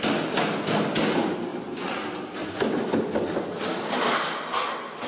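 A rapid, irregular run of thumps and knocks over a rustling noise.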